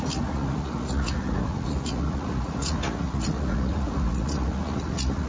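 Curved grooming scissors snipping a Bichon Frise's fluffy head coat: a dozen or so faint, short snips at an uneven pace.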